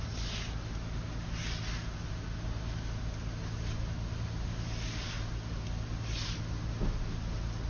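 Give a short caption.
Steady low mechanical hum.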